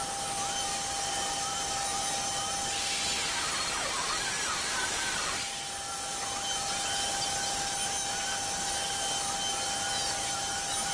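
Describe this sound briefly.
CNC Shark's router spindle running at a steady high whine while a small end mill cuts a shallow oval pocket in a wooden panel, the cutting noise wavering as the bit travels.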